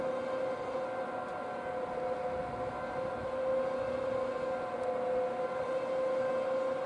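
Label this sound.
machine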